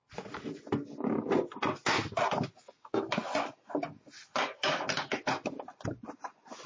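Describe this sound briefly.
Packaging of a Panini Immaculate trading-card box being opened and its pack of cards unwrapped and handled: irregular knocks, scrapes and tearing.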